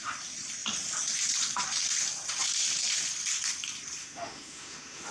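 Dry fallen leaves crunching and rustling in a dense run of quick crackles, loudest in the middle and easing off near the end.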